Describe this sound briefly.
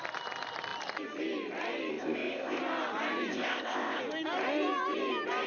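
A protest crowd shouting slogans.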